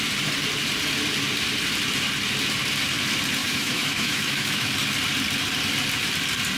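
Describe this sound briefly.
N-scale model trains running on the track.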